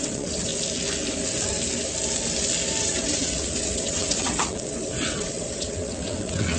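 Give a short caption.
Water spraying from a hose nozzle onto pigs: a steady hiss of running water. A steady low hum runs underneath.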